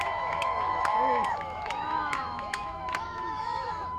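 Crowd of spectators cheering, whooping and shouting all at once, with sharp clap-like cracks scattered through and a steady high-pitched tone held underneath.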